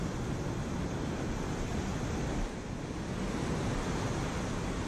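Ocean surf breaking and washing up the sand, with wind rumbling on the microphone.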